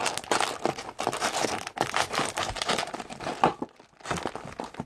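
Paper and cardboard crinkling and rustling as a trading-card hobby box and its paper flyer are handled, with one sharp tap a little past halfway. The rustling eases off after about four seconds.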